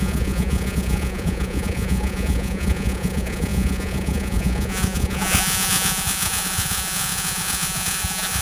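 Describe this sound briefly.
Electric angle grinder with a chainsaw bar attachment, run in three bursts as its chain cuts into a clamped 2x4. Each burst starts suddenly, carries a steady motor whine, and fades as the grinder winds down.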